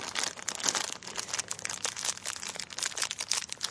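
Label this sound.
plastic packaging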